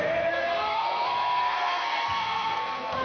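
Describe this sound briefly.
A basketball dribbling on a hardwood gym floor under overlapping shouts and cheers from spectators and young players.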